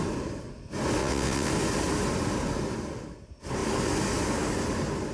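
Hot-air balloon's propane burner firing in three roaring blasts that stop abruptly: one ends about half a second in, and two more of about two and a half seconds each follow with short gaps between them. The burns come on the landing approach, checking the balloon's descent just before touchdown.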